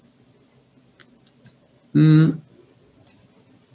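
A few faint, short computer-mouse clicks, and about two seconds in a single held voiced hesitation sound, like an 'ehh', lasting about half a second.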